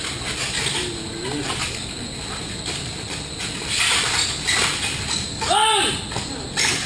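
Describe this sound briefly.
People's voices, mostly faint.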